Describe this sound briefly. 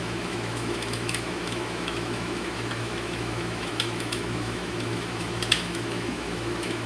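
Fireplace crackling: irregular sharp pops and snaps over a steady low hum and hiss.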